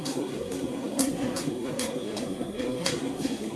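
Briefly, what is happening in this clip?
Close-miked eating with the hand: chewing, lip smacks and wet mouth clicks, irregular and many, with fingers squishing rice, over a steady low hum.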